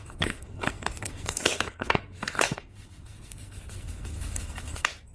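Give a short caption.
Small plastic zip bag crinkling and crackling as fingers handle and open it.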